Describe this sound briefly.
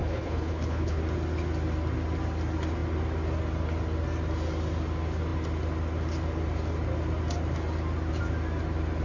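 A steady low hum throughout, with a few faint clicks of stiff photocards being fanned and shuffled in the hands.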